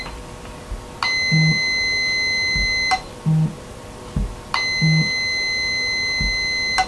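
Multimeter continuity beeper: one brief steady high beep, then two longer beeps of about two seconds each, each starting and stopping sharply. It sounds each time the modified Sonoff Basic's relay output closes as it is switched from the phone, showing continuity across the output: the switch works.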